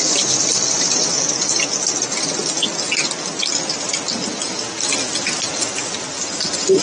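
Heavy rain falling on a street: a steady hiss with many scattered drips and small ticks. One short, dull thump about six and a half seconds in.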